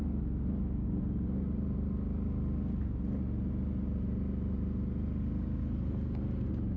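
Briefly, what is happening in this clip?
ATV engine running at a steady cruise along a dirt trail.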